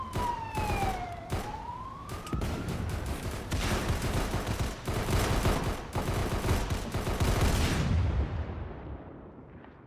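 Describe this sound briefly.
Rapid gunfire, many shots in quick succession.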